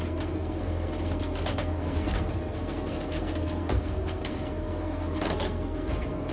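Steady low drone of a 56 Carver Voyager motor yacht's engines running underway, heard from inside the cabin at the helm. A few knocks and rattles sound over it, the sharpest about three and a half seconds in.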